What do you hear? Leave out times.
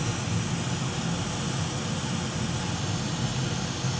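Hot air rework station blowing at maximum heat and airflow onto a large Wi-Fi module to melt its solder: a steady rushing hiss with a low hum underneath.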